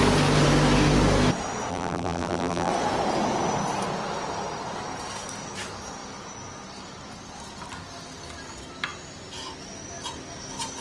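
A loud, steady low mechanical hum that cuts off abruptly about one and a half seconds in, then a rush of noise that swells and fades. Near the end come several light clinks, a metal spoon tapping a plate.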